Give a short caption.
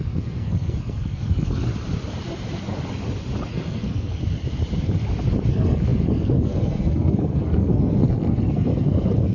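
Wind buffeting the microphone over small sea waves washing onto the beach.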